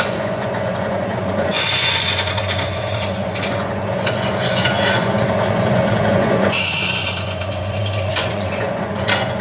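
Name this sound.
drill press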